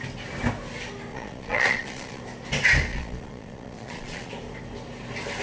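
Three short knocks about a second apart from things being handled in a kitchen, the last the loudest, over a faint steady room hum.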